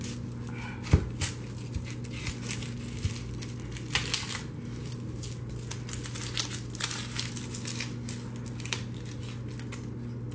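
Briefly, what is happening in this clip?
Dry, papery onion skin crinkling and tearing as a white onion is peeled with a paring knife, in irregular crackles, over a steady low hum.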